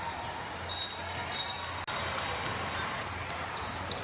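Basketball game court sounds in a large hall: a steady din of spectators and play, with the ball bouncing on the hardwood floor and sneakers squeaking sharply twice, about one and one and a half seconds in.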